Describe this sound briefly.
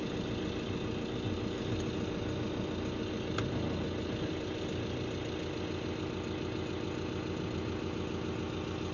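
Vehicle engine idling with a steady low hum.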